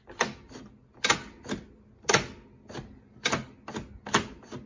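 Ball lift mechanism of a 1948 Bally Carnival pinball machine worked by hand, giving a sharp metal clack about once a second, each with a few lighter rattling clicks after it. The lift does not travel as far as it should.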